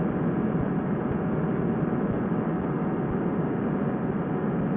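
Steady, even drone of a paramotor trike in flight: the Fresh Breeze Monster engine and the rush of air, heard dull and cut off at the top through a helmet headset microphone.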